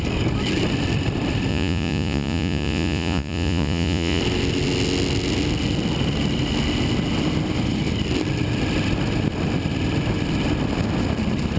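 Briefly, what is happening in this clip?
Suzuki V-Strom 1000's V-twin engine running under way on the road, mixed with steady wind rush over the microphone.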